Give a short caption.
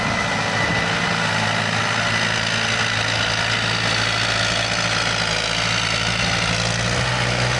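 Kubota M105S tractor's four-cylinder turbo diesel engine idling steadily.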